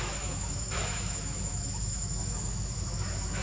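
Insects shrilling in a steady, high-pitched drone, with a few brief rushes of noise coming and going over it.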